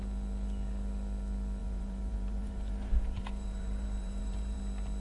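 Steady electrical mains hum on the recording, with a short low bump about three seconds in and a few faint clicks.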